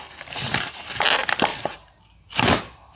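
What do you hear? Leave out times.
Stiff plastic blister packaging crinkling and crackling in the hands as it is handled and worked at to get it open, with many sharp clicks.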